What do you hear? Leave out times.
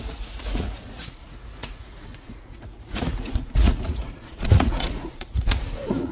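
Cardboard box and plastic wrap being handled while an outboard motor is worked out of its packaging: crinkling and rustling of the wrap, cardboard scraping, and scattered knocks and bumps.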